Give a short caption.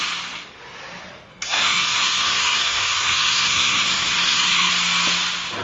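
GANNOMAT Vantage 76 line boring machine's drilling unit running with a steady hum and hiss.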